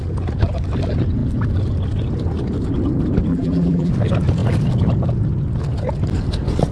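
Bagged comic books being flipped through in a cardboard long box, the plastic sleeves giving small ticks and rustles over a steady low rumble, with one louder knock near the end.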